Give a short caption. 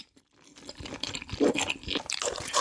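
Close-miked chewing and crunching of seafood in thick chili sauce.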